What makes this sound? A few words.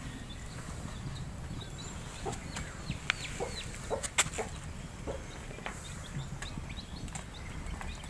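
chicken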